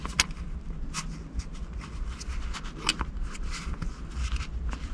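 A small flathead screwdriver scraping and clicking against a shift knob's plastic boot frame as the leather boot edge is eased into it: faint, irregular ticks and rubs.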